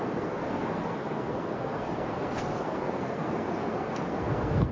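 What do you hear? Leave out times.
Steady rushing of wind and water over the river, with a few light clicks.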